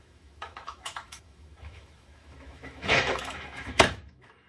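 Flat-head screwdriver prying at a plastic power bank casing: light clicks and scrapes, then a loud grinding crack about three seconds in and a sharp plastic snap about four seconds in as the case is forced apart.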